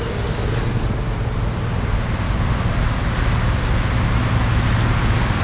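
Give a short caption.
Road traffic on a city street: a steady rumble of passing cars.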